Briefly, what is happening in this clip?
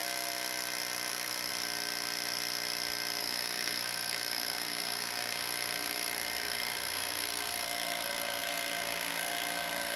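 Electric rotary hammer drilling into a concrete slab, running steadily at full speed.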